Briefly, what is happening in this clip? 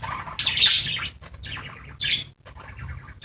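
Budgerigars chattering and warbling, with sharp high chirps now and then.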